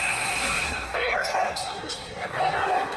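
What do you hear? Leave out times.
A basketball being dribbled on a hardwood gym floor during play, with voices of players and spectators echoing in the gym.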